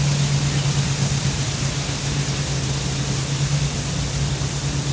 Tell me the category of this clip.
Soundscapes > Nature